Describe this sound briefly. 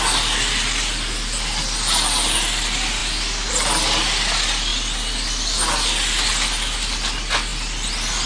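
Electric 1/10-scale radio-controlled racing cars speeding past on an asphalt track, their motors giving a high whine that sweeps up and down in pitch as each car passes, again and again. A few sharp clicks are heard.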